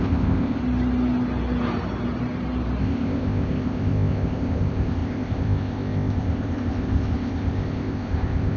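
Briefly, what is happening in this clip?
Haybuster tub grinder chopping straw, running loudly and steadily with a constant hum and an uneven low throb underneath.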